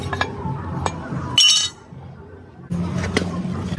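Rusty steel parts being handled, with a few light metal clicks and then one sharp, ringing metal-on-metal clink about one and a half seconds in.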